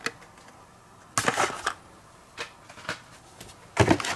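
Hot Wheels blister-card packages, cardboard backing and plastic bubbles, rustling and clicking as they are handled. A short rustle comes about one and a half seconds in, and another near the end as a stack of cards is pulled out of the cardboard shipping box. A few light clicks fall in between.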